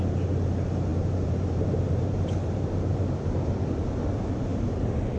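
Steady rush of creek water pouring over a low weir, a dense, low-pitched noise that never lets up.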